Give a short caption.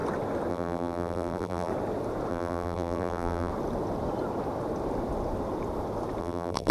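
Steady wash of water and wind along a rocky shore.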